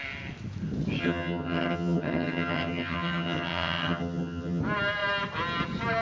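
Voices singing a slow Passion hymn, with long held notes and a wavering vibrato.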